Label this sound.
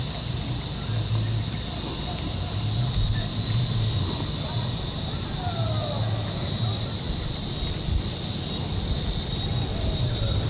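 insects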